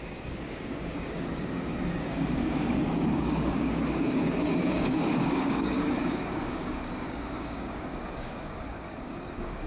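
Alstom Citadis 302 tram running past at close range along the platform. Its rolling rumble builds, is loudest about three to five seconds in, then fades as it moves away.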